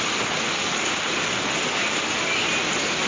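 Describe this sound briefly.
Steady heavy rain falling, an even unbroken hiss.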